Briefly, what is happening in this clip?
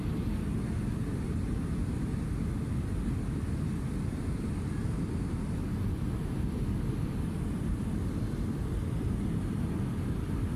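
Steady jet engine and airflow rumble heard inside an airliner cabin during its descent.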